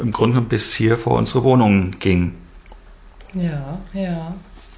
Weetfeld Alte Schule, Hamm, Germany - Conversation in the Old School...
We are gathered around the living room table in the old School of Weetfeld village, a historic building, and home to Rudi Franke-Herold and his family for over 30 years. Together with Stefan Reus, they are founding members of the “Citizen Association Against the Destruction of the Weetfeld Environment”. For almost 15 years, they have been a driving force of local environment activism. Rudi begins by describing the rural landscape around us, an ancient agricultural area. Archeological excavations document settlements from 600 BC. In 1999, Stefan and his wife Petra learnt about local government plans for a 260 ha large Industrial area, the “Inlogparc”, which would cover most of the Weetfeld countryside. With a door-to-door campaign, they informed their neighbours. A living-room neighbourhood meeting was the first step to founding a citizen organization in 2000.
entire conversation archived at: